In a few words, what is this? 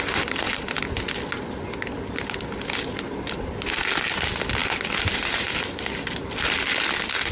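plastic bag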